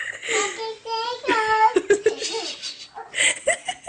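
A young child's high-pitched wordless vocalizing and giggling in short breathy bursts, with a few sharp clicks about halfway through.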